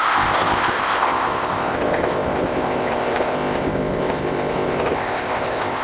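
Large concert crowd of fans screaming without a break, recorded on a phone microphone that distorts under the loudness.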